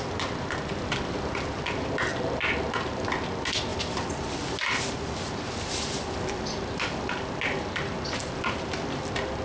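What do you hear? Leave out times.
Juggling clubs clacking and knocking as they are thrown, caught, hit one another and fall: a long run of irregular sharp clacks, some much louder than others.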